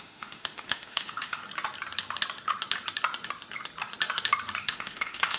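Glass stirring rod clinking rapidly and irregularly against the inside of a glass beaker while copper sulphate is stirred into water to dissolve it.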